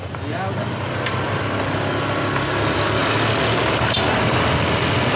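Honda motorbike running at low speed on a ride, its engine hum under wind and tyre noise that grows steadily louder as it picks up speed. A single brief click sounds about three and a half seconds in.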